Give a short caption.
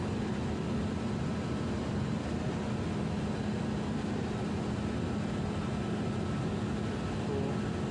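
Steady machinery drone of a chiller plant room, chilled water pumps and their electric motors running, with a constant hum.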